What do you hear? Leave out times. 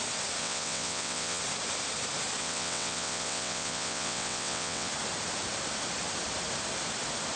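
Steady, even rush of a waterfall.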